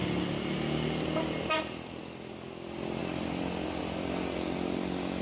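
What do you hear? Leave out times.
Traffic on a steep hairpin.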